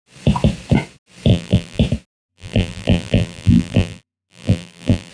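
Stylus tapping and scratching on a tablet screen during handwriting: a run of faint, short, irregular clicks in small clusters, with brief silent gaps between them.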